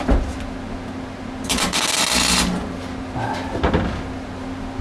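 Wire-feed welder striking a short tack weld on a sheet-steel floor patch panel: a loud burst of arc crackle under a second long, about two seconds in. A couple of faint clicks come before and after it.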